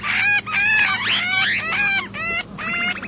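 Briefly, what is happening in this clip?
A flock of small ground-feeding birds calling: many short chirps and squeaky calls overlapping in a continuous chatter.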